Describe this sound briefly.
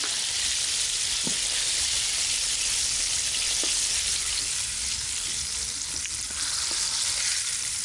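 Chicken drumsticks deep-frying in hot oil in a wok: a steady, dense sizzle of bubbling oil.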